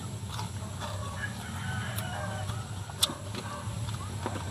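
Chickens clucking nearby, short wavering calls from about one to three seconds in, over crisp fried fish being bitten and chewed, with scattered sharp clicks and a louder one about three seconds in.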